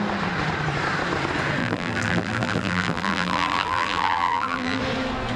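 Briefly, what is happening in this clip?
Rally car engines at high revs.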